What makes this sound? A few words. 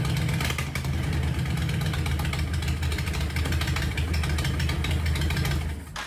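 motorcycle engine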